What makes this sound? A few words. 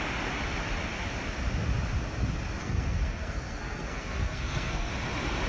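wind and surf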